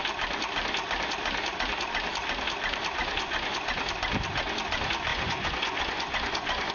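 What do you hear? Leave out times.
1918 Lister P type 6 hp single-cylinder stationary engine running steadily with a rapid, even mechanical beat.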